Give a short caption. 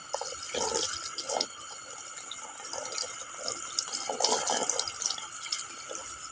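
Water poured from a plastic dipper splashing over a large snakehead fish and onto the ground as the fish is rinsed by hand.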